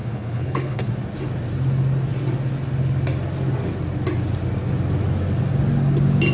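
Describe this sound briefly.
Thick gravy simmering and bubbling in a nonstick frying pan while a metal spoon stirs it, with a few sharp clicks of the spoon against the pan.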